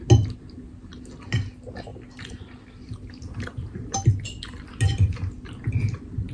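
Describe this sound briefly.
Soft chewing and wet mouth sounds of someone eating pasta with meatballs, picked up close by the microphone. Scattered sharp clicks of a metal fork against the plate run through it.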